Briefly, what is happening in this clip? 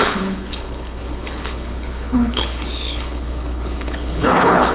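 Kitchen prep with a knife on a cutting board while avocado is sliced and handled: light knocks and clicks.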